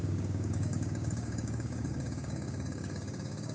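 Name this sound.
motorcycle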